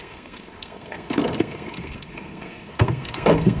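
Fishing rod and reel being handled: a few scattered clicks and light knocks, starting about a second in after a quiet moment and growing busier near the end.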